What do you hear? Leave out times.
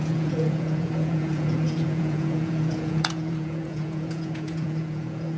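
A steady low hum.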